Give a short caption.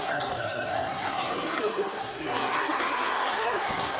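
Basketball being dribbled on a hardwood gym floor, with voices calling out across the gym.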